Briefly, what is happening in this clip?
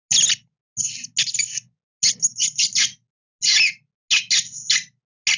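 Rodent squeaking: quick runs of short, high, chirp-like squeaks in clusters separated by brief pauses.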